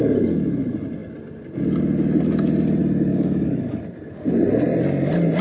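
RC rock crawler's engine sound simulator (ESS-Dual+) playing a simulated truck engine through its speaker, following the throttle. The revs fall back, fade out briefly, and hold steady. The sound fades out again about two-thirds of the way in, then revs back up.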